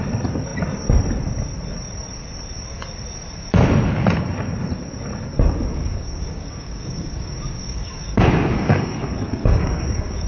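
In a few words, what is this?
fireworks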